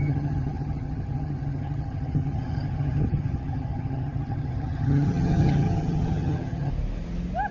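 Road traffic: car engines running with a steady low hum, and a vehicle passing by about four and a half seconds in, louder, its engine note rising and then falling.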